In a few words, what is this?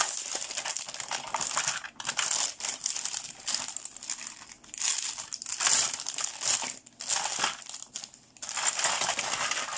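plastic packaging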